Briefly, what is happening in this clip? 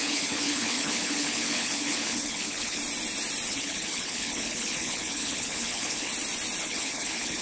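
Band sawmill cutting lengthwise through a teak log: a steady, loud high hiss of the blade in the wood over the machine's even running hum.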